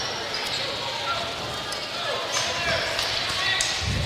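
A basketball bouncing a few times on a wooden gym court as it is passed to the free-throw shooter and dribbled before the shot, over low crowd chatter in the gym.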